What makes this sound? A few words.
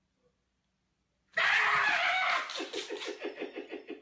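person laughing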